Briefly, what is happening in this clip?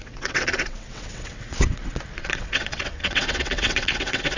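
Gloved hands rubbing and dabbing a cloth pad, scratching and scraping against leather and a metal tin, with stretches of fast, even rubbing strokes.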